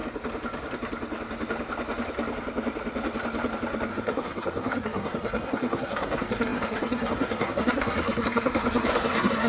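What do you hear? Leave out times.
BR Standard Class 9F 2-10-0 steam locomotive working hard uphill, its rapid exhaust beats growing steadily louder as it approaches and draws level.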